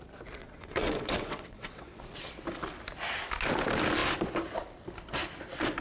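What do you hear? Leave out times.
Hard plastic grille clips being pried and worked loose with a screwdriver: scattered clicks and knocks of plastic.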